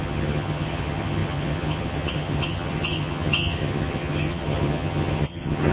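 Light metallic clinks of hand tools on the valve rocker arms and adjusting screws during a tappet clearance adjustment: four or five small ticks in the middle and a sharper click about five and a half seconds in, over a steady low hum.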